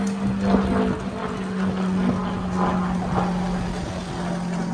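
A steady engine hum holding one low, even pitch throughout.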